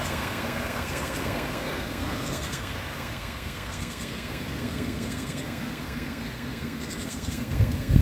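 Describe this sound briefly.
00-scale model train running along the track, a light scraping rattle of small wheels on rail that fades as the train pulls away.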